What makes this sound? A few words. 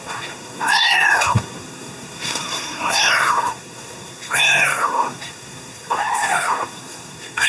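kitten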